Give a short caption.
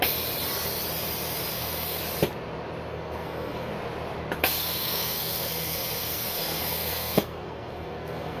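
Manncorp 384v pick-and-place machine working through placements at reduced speed.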